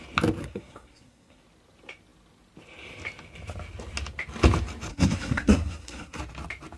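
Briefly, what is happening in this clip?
Irregular scraping, scratching and knocking as a handheld camera is pushed about against the rough fibreglass inside a boat hull's hollow section.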